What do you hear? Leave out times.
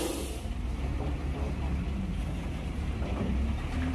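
Truck engines running low and steady.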